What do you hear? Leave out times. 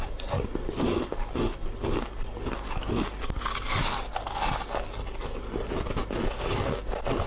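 Solid ice being bitten and chewed: a continuous run of loud, irregular crunches and cracks.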